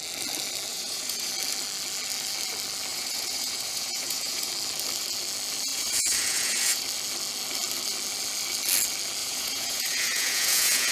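Steady high hiss, louder for a moment about five and a half seconds in and again near the end, with a few faint clicks as a small screwdriver tip works grease into a toy-train motor's metal gears.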